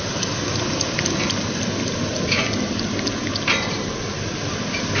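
A cat lapping water from a shallow pool: quick, faint, wet tongue clicks, with a few louder wet clicks, stopping near the end.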